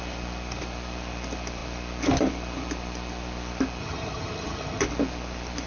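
Knocks and light clicks of a plastic LED light bulb being handled and worked at its glued dome seam: a quick double knock about two seconds in, then a few single lighter clicks.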